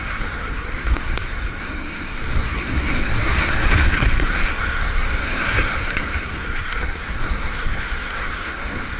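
Whitewater rushing around a kayak in a river rapid, heard close up with low rumbling buffeting. Several sharp splashes cut in, the strongest about four seconds in.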